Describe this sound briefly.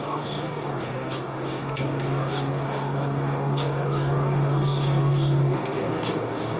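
Small scratchy ticks and scrapes of metal threads as the bottom cap and locking ring of a Caravela clone mechanical mod are turned in the fingers.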